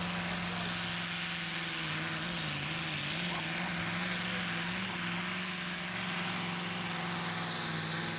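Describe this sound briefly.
Magirus Deutz pulling truck's diesel engine running flat out under load as it drags a pulling sled. The steady engine note sags slowly in pitch as the pull goes on.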